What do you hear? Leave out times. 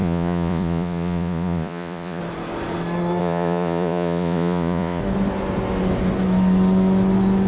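Supercharged car engine running at 9.7 psi boost, heard from inside the cabin while driving. The engine note rises and falls with the throttle several times.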